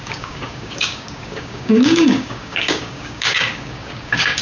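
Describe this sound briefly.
Close-miked mouth sounds of eating lobster and snow crab meat: wet lip smacks, sucking and chewing clicks, one after another at irregular intervals.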